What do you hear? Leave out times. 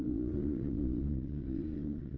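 KTM dirt bike engine heard up close from on board, revving up and down continuously with the throttle while riding a twisty wooded trail. It eases off briefly now and then and picks back up sharply.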